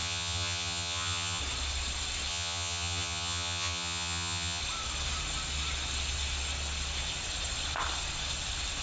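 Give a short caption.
Steady soft hiss of water trickling over a stone basin water feature, with a few faint short high notes and a couple of small clicks.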